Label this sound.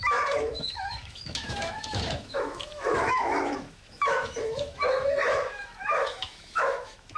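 dog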